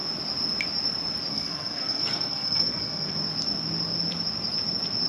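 Crickets trilling at night: one steady, high, unbroken insect note, faint, with a few soft clicks scattered through it.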